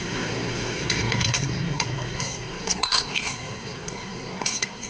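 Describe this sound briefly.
A metal spoon clinks and scrapes against a stainless-steel tumbler and bowl, scooping out chopped greens and stirring them into flour, in irregular sharp clinks.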